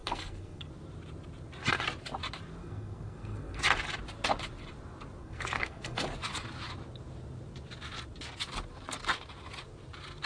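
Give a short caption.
Glossy photobook pages being turned by hand: repeated crisp paper rustles and flaps.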